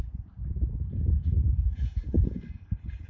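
Footsteps on a dry dirt trail and handheld-camera handling noise: irregular low rumbling and scuffing with a few sharp clicks, one just after the start.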